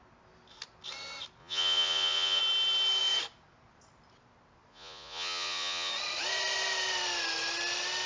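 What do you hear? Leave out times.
Cordless drill driving screws into the wooden frame of a stand.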